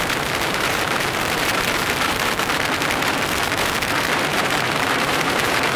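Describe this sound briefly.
A soapbox cart towed by rope over a rough dirt track, heard as a loud, steady rush of wind on the microphone mixed with the cart's rattle over the ground.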